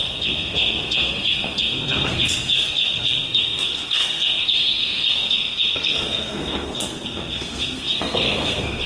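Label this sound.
pencil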